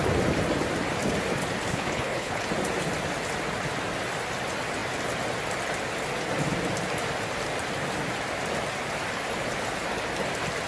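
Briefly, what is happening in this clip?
Steady rain with low rolls of thunder rumbling in several times.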